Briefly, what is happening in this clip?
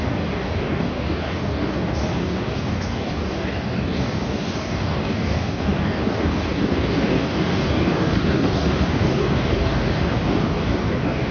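Autorack cars of a freight train rolling past close by: a steady rolling rumble of steel wheels on the rails.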